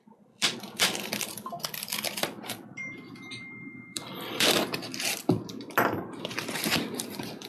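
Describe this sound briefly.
Packaging being opened: tape picked at and torn, and a white foam packing block handled, giving scattered clicks, knocks and rustles.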